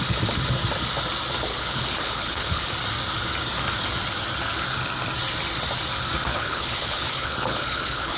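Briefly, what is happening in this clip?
Soap foam in a sink fizzing and crackling under a running tap, as hands squeeze and squish a soapy sponge in the suds.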